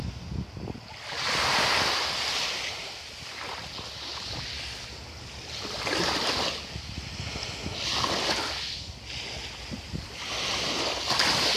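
Small sea waves lapping onto a fine-pebble shore, four washes of hiss swelling and fading over the span, a few seconds apart. A low rumble of wind on the microphone runs underneath.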